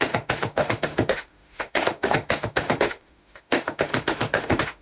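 Tarot cards being handled and laid down on a table: quick runs of taps and clicks in three bursts.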